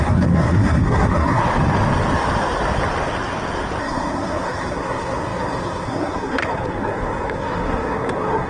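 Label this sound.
wind noise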